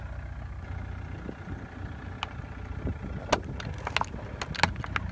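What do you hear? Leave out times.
A car tyre crushes small juice cartons.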